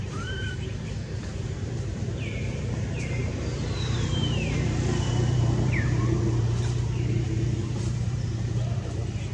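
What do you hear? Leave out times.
Birds calling in the trees.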